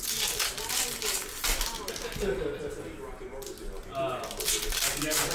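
Trading-card pack wrappers crinkling and tearing as packs are opened by hand, in crackly bursts about half a second in and again around five seconds, with a sharp snap a little before two seconds.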